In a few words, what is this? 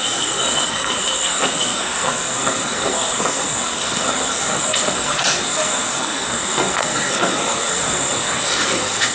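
insect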